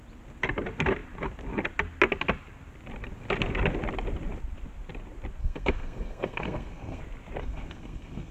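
Red deer stags' antlers clashing as they fight: irregular clusters of sharp clacks and knocks, starting about half a second in and coming in rapid runs through the rest.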